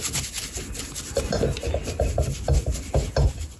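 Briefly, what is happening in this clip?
A brush rubbing loose imitation gold leaf off a gilded bird figurine: a run of faint, quick brushing strokes. This is the brushing-off of excess leaf after the first stage of gilding.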